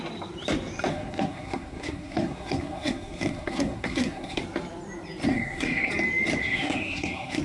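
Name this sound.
bumblebees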